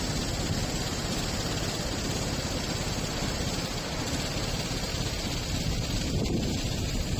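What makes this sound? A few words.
surf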